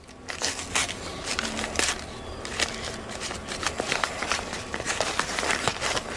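Yellow padded mailer envelope being torn open and handled: paper ripping and crinkling in a quick string of crackles.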